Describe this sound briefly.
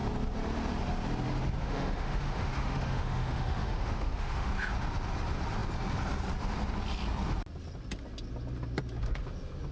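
Audi A8L's 6.0-litre W12 engine accelerating, heard from inside the cabin, its pitch rising and falling through the gears.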